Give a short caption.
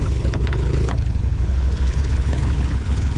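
Enduro motorcycle engines running steadily.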